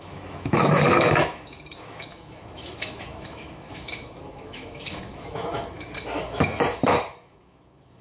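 Metal handling of an old chrome faucet and a wrench. A loud burst of metallic rattling and scraping comes about a second in, with small clicks and taps after it, then two or three sharp metal clinks near the end, one with a brief ring.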